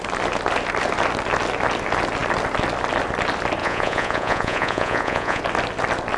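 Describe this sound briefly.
Theatre audience applauding.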